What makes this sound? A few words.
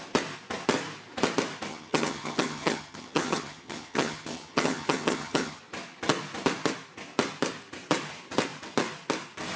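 fireworks cake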